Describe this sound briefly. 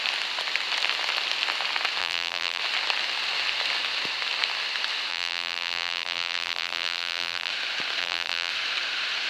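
Steady rain falling on a car, a dense even hiss of drops with faint individual ticks.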